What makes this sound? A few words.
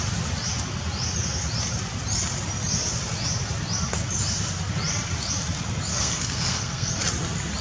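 animal chirp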